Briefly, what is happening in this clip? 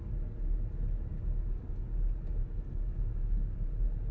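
Motor vehicle driving along an unpaved dirt road.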